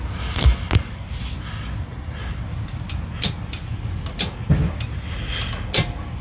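Sharp, irregular clicks and taps of hard parts being handled, about nine in all, with the loudest about half a second in and near the end. No engine is running.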